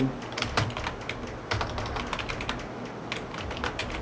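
Typing on a computer keyboard: an irregular run of quick key clicks.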